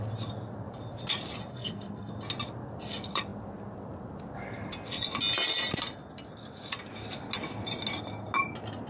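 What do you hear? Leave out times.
Light metal clinks and taps of a hinged wire grill basket being unlatched and handled.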